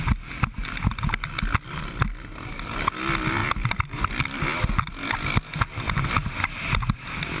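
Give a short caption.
Dirt bike engine revving up and down over and over as the bike is ridden around a motocross track, with constant wind buffeting and thumping on the bike-mounted camera's microphone.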